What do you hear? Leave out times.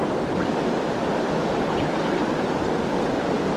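Steady rushing of a fast-flowing mountain river.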